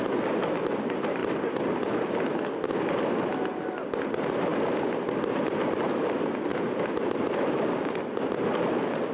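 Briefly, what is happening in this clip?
Fireworks: a pyrotechnic waterfall of falling sparks with crackling stars bursting overhead, a dense, continuous crackle and hiss with no single big bang standing out.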